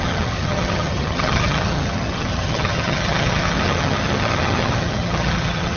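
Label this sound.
backhoe engine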